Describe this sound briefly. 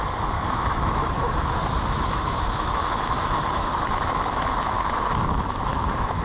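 Wind buffeting the microphone over a continuous low rumble, as from a mountain bike rolling over a rough trail.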